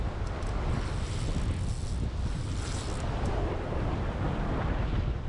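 Wind buffeting the microphone over sea surf breaking and washing against the rocks, a steady rushing noise.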